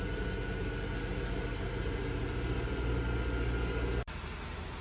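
Motor vehicle engine running steadily with a low hum. About four seconds in the sound cuts off abruptly, and a quieter, similar hum follows.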